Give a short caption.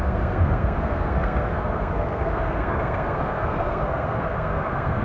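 Airbus A350-900's Rolls-Royce Trent XWB turbofans at takeoff power as the airliner climbs away.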